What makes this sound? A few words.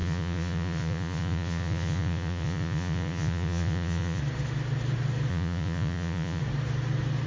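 pencil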